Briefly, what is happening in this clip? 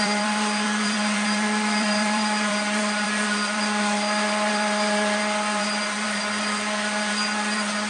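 Corded electric random orbital sander running steadily at full speed against carved Christmas-tree wood: a constant motor whine with the rasp of sandpaper on the wood.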